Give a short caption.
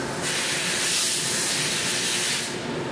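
Mori ZT1000Y CNC lathe running with a steady machine hum and a few held tones.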